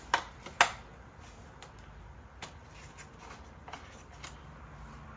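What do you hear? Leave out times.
Scattered clicks and taps of a motorcycle's plastic bodywork panels and a small hand tool as the panels are handled and fitted.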